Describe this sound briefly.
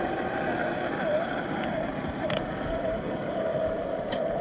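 Electric motor and gear whine of a 1/10-scale RC crawler with a 27-turn brushed motor, crawling over rocky dirt, its pitch wavering as the throttle changes. A few sharp clicks and knocks of tyres and chassis on stones.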